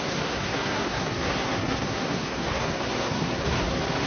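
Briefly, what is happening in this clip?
Steady rushing noise, even from low to high pitch, with no distinct shots, engine tones or voices.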